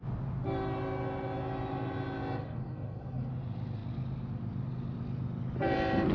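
Train horn sounding a chord of several tones, one blast of about two seconds and a second beginning near the end, over a steady low rumble.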